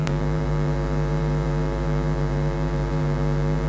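Steady electrical hum with a stack of even overtones, unchanging throughout, with a single sharp click about a quarter second in.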